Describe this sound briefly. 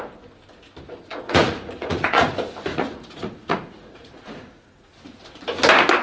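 Table football in play: the ball is struck by the rod-mounted player figures and knocks against the table walls, and the rods clack. The result is an irregular run of sharp knocks and bangs, some with a short ringing tail, with brief pauses between rallies.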